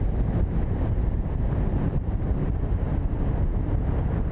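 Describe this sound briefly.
Loud, steady wind rush buffeting the microphone of a camera on a moving motorcycle, with the bike's engine faintly underneath, its pitch drifting up and down.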